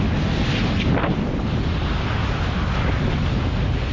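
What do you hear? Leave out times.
Waves breaking and washing over black lava rocks at the water's edge, swelling in surges, with strong wind buffeting the microphone.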